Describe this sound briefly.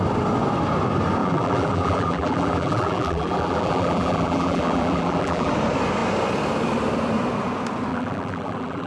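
HTM city tram running past on street track.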